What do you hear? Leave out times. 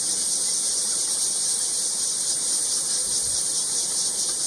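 A steady, shrill insect chorus, high-pitched with a fast even pulse.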